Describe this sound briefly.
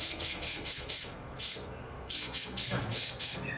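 Carolina wrens giving their harsh, rapid scolding chatter in long runs, alarm calls at an intruder near the nest.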